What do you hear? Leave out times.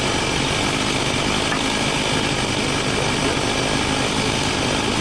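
An engine running steadily.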